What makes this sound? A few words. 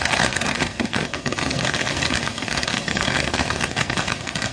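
firework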